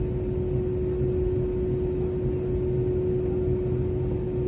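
Airliner cabin noise just after landing: a steady hum with one constant mid-pitched tone over a heavy low rumble.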